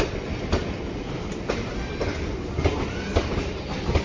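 An Indian Railways passenger train pulling out of the station, its coaches rolling past with a steady low rumble and irregular clacks of wheels over rail joints, a few a second.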